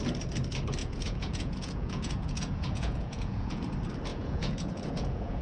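Loaded flatbed tow truck driving on the road, with a steady rumble of road and engine noise. A fast, rattling metallic clicking runs over it and stops about four and a half seconds in.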